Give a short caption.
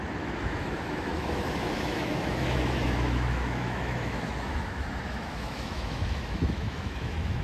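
Trolleybuses and other traffic passing on a rain-wet street: steady tyre noise on the wet road with a low motor hum.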